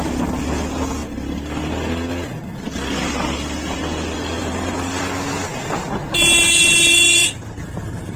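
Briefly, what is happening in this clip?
Yamaha FZ25's single-cylinder engine running under way, its note climbing and falling with the throttle.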